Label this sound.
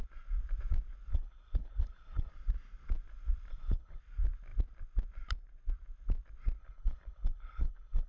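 footsteps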